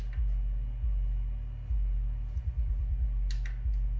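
A 50 Hz test tone driven through a car audio amplifier during a power-clamp test, heard as a deep hum that cuts back in sharply about every second and fades a little between restarts, with a quick stuttering run of pulses about two and a half seconds in. Two brief clicks sound near the start and past the middle.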